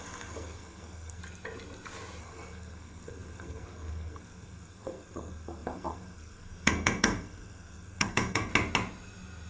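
Wooden spoon stirring a watery curry in an aluminium pot, with sharp knocks of the spoon against the pot: two about halfway through, a quick run of about five soon after, then a few single taps near the end.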